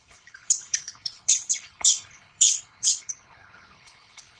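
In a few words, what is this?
macaque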